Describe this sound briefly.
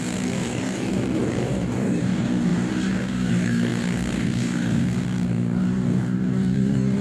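Several ATV engines racing together in a steady, loud drone, their pitch rising and falling as the riders accelerate and back off.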